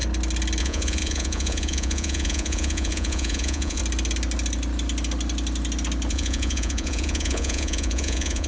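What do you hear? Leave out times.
A light tower's generator engine running steadily at constant speed, a deep even hum.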